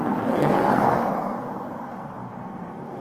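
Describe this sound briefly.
A string of vehicles passing by one after another, each a swell of road and tyre noise that rises and fades away.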